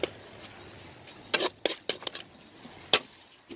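Scattered sharp clinks and knocks of a metal utensil and an enamel plate being handled: a few early on, a quick cluster between one and a half and two and a half seconds in, and one louder clink near the end, over a faint hiss that fades about half a second in.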